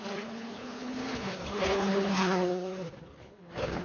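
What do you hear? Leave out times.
Rally car engines at full throttle, the revs climbing and dropping again and again through gear changes and braking as the cars pass.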